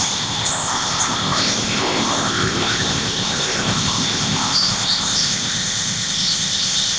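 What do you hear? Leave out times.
Steady high-pitched insect drone, with short bird chirps scattered over it and a few faint clicks: outdoor daytime ambience.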